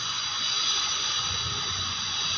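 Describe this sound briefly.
A steady high-pitched hiss made of several fixed whining tones, unchanging throughout, with a faint low hum coming and going underneath.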